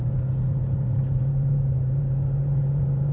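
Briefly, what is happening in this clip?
Dodge Charger SRT Hellcat's supercharged 6.2-litre Hemi V8 heard from inside the cabin, pulling at a moderate, steady throttle.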